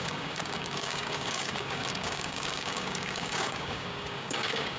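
Clear plastic bag crinkling and rustling as it is handled and squeezed, with irregular small crackles. One sharp click comes near the end.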